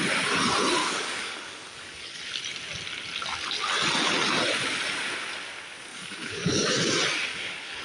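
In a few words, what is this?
sea waves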